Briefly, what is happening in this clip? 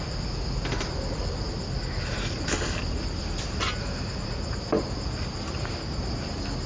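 Crickets chirring steadily.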